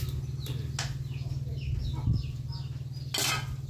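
Chicken pieces being dropped into an aluminium cooking pot, with a few knocks, then an aluminium pot lid set on with a short metallic clatter near the end. A steady low hum runs underneath.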